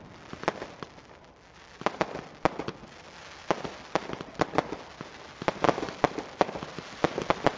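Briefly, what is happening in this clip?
Professional fireworks display: aerial shells up to 4 inches bursting one after another with sharp bangs.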